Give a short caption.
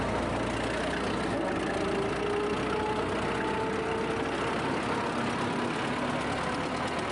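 Engine of a Hanomag WD steel-wheeled tractor running steadily under load as it pulls a plough, mixed with the voices and chatter of people around it.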